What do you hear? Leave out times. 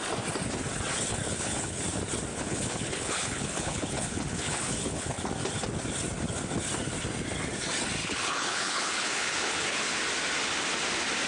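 Footplate sound of BR Standard Class 8 4-6-2 steam locomotive No. 71000 running along the line: a loud, continuous rattle and rumble of the moving engine with wheel clatter over the rails.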